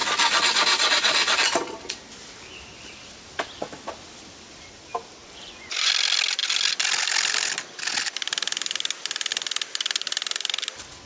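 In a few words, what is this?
scraping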